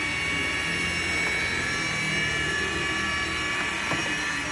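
Steady machine whine with several held high tones over a low rumble, and a single faint click about four seconds in.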